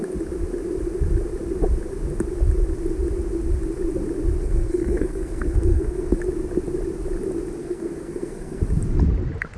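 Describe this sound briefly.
Underwater sound picked up through an action camera's waterproof housing: a muffled, steady drone with a low hum.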